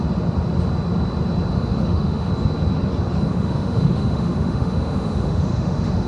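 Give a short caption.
Seattle streetcar running between stops, heard from inside the car: a steady low rumble of wheels on rail with a constant thin high whine and an occasional sharp click.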